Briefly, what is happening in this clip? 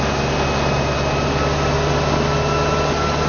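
Tractor diesel engine running steadily while it pulls a land plane over a gravel driveway, with a thin steady whine above the engine note.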